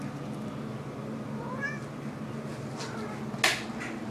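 House cat giving a short, rising meow about halfway through, with a fainter call a second later. Near the end comes a single sharp click, the loudest sound.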